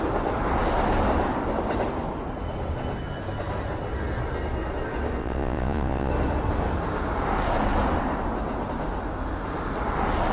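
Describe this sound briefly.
A train running past, a steady rumble with wheels clattering over the rails.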